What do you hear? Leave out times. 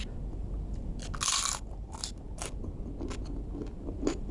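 A person chewing crisp food close to the microphone.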